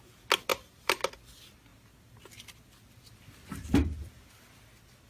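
Light clicks and taps of nail-art tools being handled and set down on a towel-covered table, then a louder soft thump about three and a half seconds in as the hand and nail tip go into a gel-curing lamp to set the first layer.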